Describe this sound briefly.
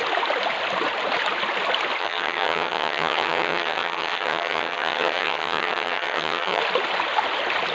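Fast water rushing steadily down an open aqueduct flume, a continuous even rush.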